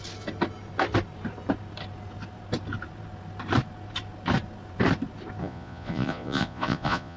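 Hard plastic tool carry case clattering: irregular knocks and clicks as a cordless drill and its charger are packed in and the lid is shut and handled. The sharpest knock comes about half a second in, with a few more solid knocks around three and a half to four and a half seconds in.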